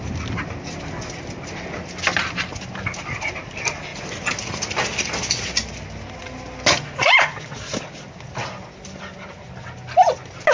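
Dog barking: one loud short bark about six and a half seconds in, then a few shorter barks near the end, with faint clicks before.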